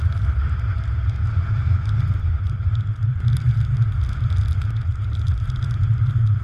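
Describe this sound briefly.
Strong wind buffeting a GoPro Hero3's microphone.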